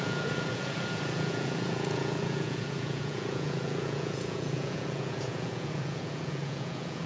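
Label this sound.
vehicle engine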